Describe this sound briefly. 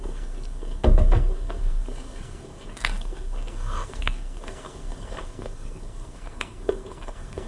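Close-miked chewing of a mouthful of soft pancake, with wet mouth sounds and a few short clicks.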